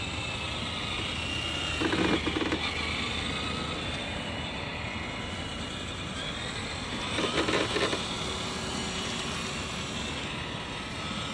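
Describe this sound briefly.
Traxxas Ultimate RC Hauler radio-controlled truck driving across asphalt: a steady electric motor and drivetrain whine over the sound of rolling tyres.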